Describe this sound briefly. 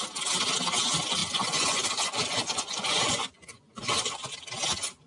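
Thin plastic bakery bag crinkling and rustling in the hands as a pastry is slid out onto a plate, in two long stretches.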